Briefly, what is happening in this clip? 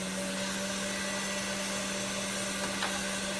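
KitchenAid stand mixer's motor running steadily, driving its pasta roller attachment.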